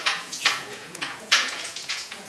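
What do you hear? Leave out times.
Carrom striker and wooden carrom men clicking and clacking against each other and the board's frame as shots are played.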